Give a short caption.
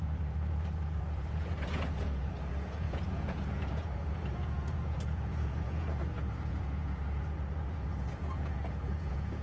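Off-road 4x4's engine running steadily at low revs on a trail run.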